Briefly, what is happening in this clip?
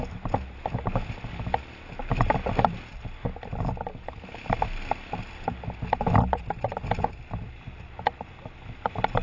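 Adventure motorcycle riding up a rough gravel mountain track: the engine runs under constant jolting, with frequent knocks and rattles as the bike goes over stones and ruts.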